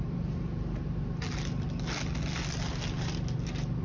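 Clothes and plastic packaging rustling and crinkling as garments are handled and laid on a counter. The crinkling runs for about two seconds, starting about one and a half seconds in, over a steady low hum.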